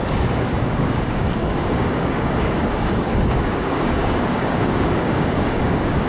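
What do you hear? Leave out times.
River water rushing steadily around a whitewater raft, with wind buffeting the microphone.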